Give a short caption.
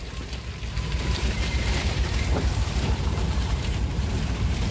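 Palm fronds rustling and scraping along the deck, roof and gunwales of a cargo boat pushing through an overgrown canal, with the boat's engine running low underneath.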